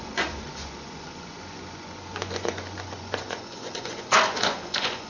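Latex balloons handled and turned in the hands: soft rubbing and crinkling, a few light rustles in the middle and a louder one near the end.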